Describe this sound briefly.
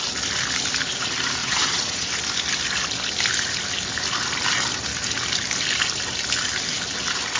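Water pouring into the tub of a 2012 LG top-load washer as it fills early in a Normal cycle: a steady, unbroken splashing stream.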